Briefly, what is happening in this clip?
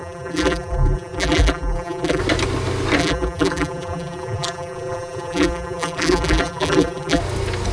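Irregular light metallic clicks and taps of a small tool being handled and fitted into a milling machine's drill chuck, over a steady low hum.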